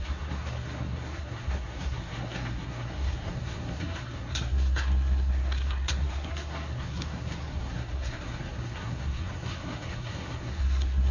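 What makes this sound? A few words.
rain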